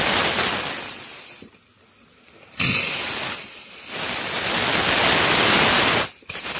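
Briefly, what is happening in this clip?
Loud steam hiss from a miniature steam locomotive, steam blowing out at the cylinders as it sets off.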